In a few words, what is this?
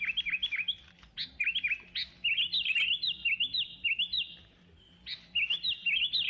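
bulbul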